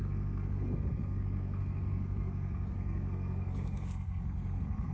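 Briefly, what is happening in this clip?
Chevrolet C7 Corvette Stingray Z51's 6.2-litre LT1 V8 at fast idle just after a cold start, through a Borla aftermarket exhaust.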